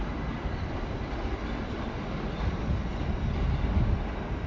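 SBB Re 4/4 II (Re 420) electric locomotive running light over the points, heard as a low steady rumble that grows a little louder about three to four seconds in.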